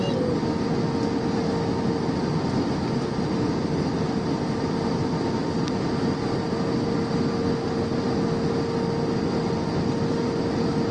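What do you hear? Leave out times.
Steady cabin noise of a jet airliner on approach: the engines and the rush of air past the fuselage, with a constant hum.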